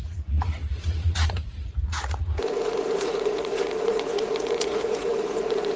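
A handheld pump spray bottle of pillow mist gives a few short sprays, about a second or so apart. Then a steady hum with faint ticks and scratches of a stylus writing on a tablet screen.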